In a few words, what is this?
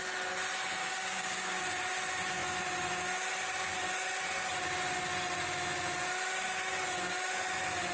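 power tool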